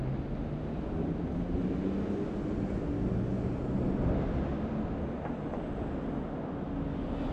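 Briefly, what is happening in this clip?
City street traffic: road vehicles passing through an intersection, with a steady rumble of tyres and engines.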